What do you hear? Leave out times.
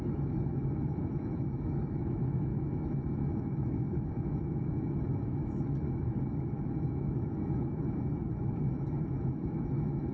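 Jet airliner cabin noise during descent: a steady drone of the engines and rushing air, with a low hum underneath.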